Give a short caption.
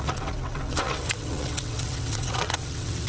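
Mini excavator's diesel engine running steadily under load, with many sharp cracks and snaps of roots and wood breaking as its bucket shoves and lifts out a tree stump.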